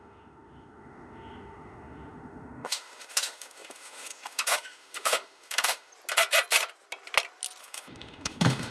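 Metal parts of a clothes dryer being handled during disassembly: a quick, irregular run of sharp clinks, clicks and rattles. It starts about three seconds in, after faint steady background noise.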